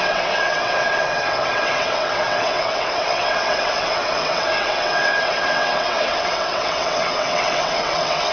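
Gauge 1 model narrow-gauge train running along the layout track, a steady whirring hum with faint high tones that come and go.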